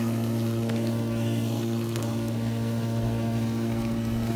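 A steady low hum, with faint splashing and sloshing from hands holding a bass in the shallow pond water to revive it.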